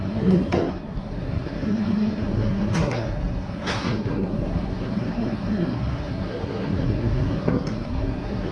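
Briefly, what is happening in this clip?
Scattered knocks and clunks of hand tools on car body sheet metal over a steady hum.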